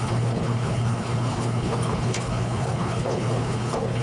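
A steady low machine drone, with a few light clicks and rustles as wires are fed through the unit's wiring port.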